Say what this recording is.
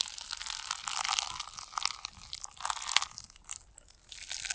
Squish from a pot of overcooked rice and a spoon.
Gross, Foley